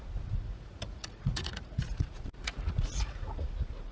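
Irregular clicks and light knocks from fishing tackle being handled in a boat: a rod and reel worked over the deck, with a low rumble underneath.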